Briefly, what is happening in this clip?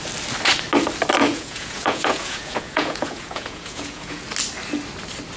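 Scattered sharp clicks and light metallic knocks as a ratchet strap is fitted around a steel windshield frame and its hooks and buckle are handled, with a soft crinkle of bubble wrap under the frame.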